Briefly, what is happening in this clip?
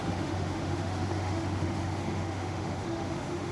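Kubota DC-68G rice combine harvester running steadily while cutting and threshing rice, its diesel engine holding a constant low hum under the machinery noise.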